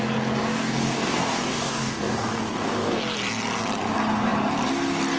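Hobby-class stock car engines running on a paved oval, several cars at once making a steady droning. A higher engine note joins about four and a half seconds in.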